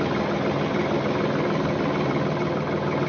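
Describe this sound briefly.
A heavy engine running steadily at an even speed, a continuous drone that does not change.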